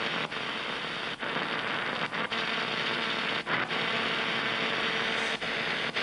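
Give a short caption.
AM-band static hissing from the Sangean WR-11 desktop radio's mono speaker as the tuning dial is turned, with no station coming in: poor AM reception.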